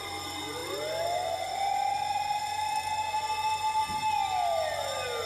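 Emergency vehicle sirens wailing. One siren rises slowly to a long held high note, then falls about four seconds in, while a second, fainter siren sweeps up and down alongside it. A low engine hum runs beneath.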